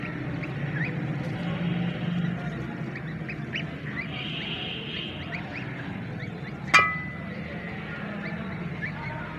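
Newly hatched waterfowl chicks peeping in many short, high chirps over a low steady hum. About seven seconds in there is a single sharp click.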